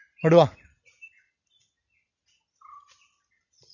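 A few faint, short bird chirps and a brief whistled call, sparse among quiet, after one short spoken word about half a second in.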